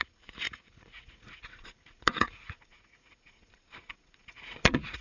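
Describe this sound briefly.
Handling noise as a small camera is gripped, moved and set down: irregular knocks and rustles.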